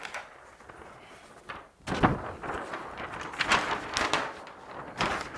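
Large flip-chart paper sheets being turned over and handled: a few light rustles at first, then louder rustling and crackling of the stiff paper in several bursts from about one and a half seconds in.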